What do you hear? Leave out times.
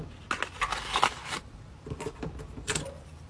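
Small paper bag rustling and tiny plastic toy pieces clicking and tapping as they are handled and packed into it, in short scattered bursts.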